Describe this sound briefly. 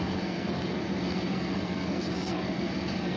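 Engine of the inter-island ship MV Aemman running at a steady cruising speed: an unchanging low hum. Under it is an even rushing of water and wind along the moving vessel.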